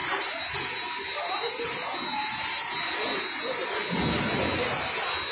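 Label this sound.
wind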